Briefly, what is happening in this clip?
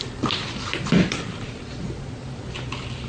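Cardboard box flaps being pulled open and handled.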